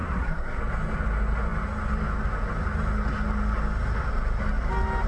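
Steady low rumble of a car's engine and road noise as picked up by a dashcam inside a moving car.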